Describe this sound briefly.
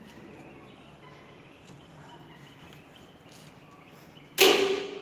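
Two metallic clunks from the grinder's stainless steel drum being tilted on its frame with the hand lever.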